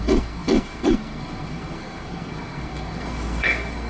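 Three quick knocks about 0.4 s apart in the first second or so, over a low steady hum, with one fainter short click near the end.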